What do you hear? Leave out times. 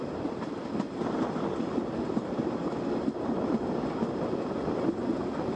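Steady running noise of a moving passenger train, its wheels rolling on the rails, heard from a coach window.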